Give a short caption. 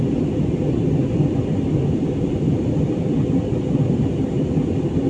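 Jet airliner cabin noise in flight: the engines and the airflow over the fuselage heard from a window seat as a steady, unchanging low rumble.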